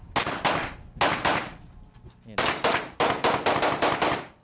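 Handgun shots at a practical pistol match. Two quick pairs (double taps) come in the first second and a half, then a fast string of about eight shots, the last about half a second before the end.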